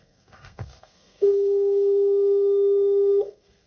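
Ringing tone of an outgoing phone call through a smartphone's speaker: one steady low tone lasting about two seconds, starting about one and a half seconds in.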